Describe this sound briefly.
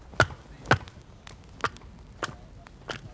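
Firewood being split on a chopping block.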